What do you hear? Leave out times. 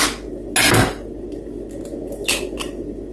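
Eggs cracked on the rim of a small stainless-steel saucepan while separating yolks from whites.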